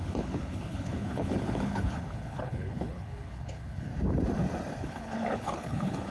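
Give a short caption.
Off-road 4x4's engine running at crawling speed over rocks.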